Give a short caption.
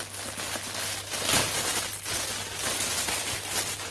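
Clear polythene packaging crinkling and crackling as it is pulled open and slid off a pair of fabric drawer organisers, a continuous run of sharp rustles.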